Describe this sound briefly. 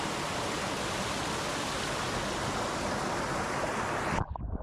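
Small waterfalls on a rocky woodland brook rushing steadily.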